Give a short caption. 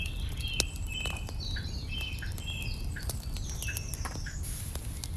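Small birds chirping in short repeated trills and calls, on and off throughout, over scattered sharp clicks and taps and a steady low rumble.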